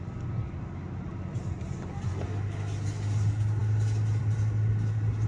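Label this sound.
fire engine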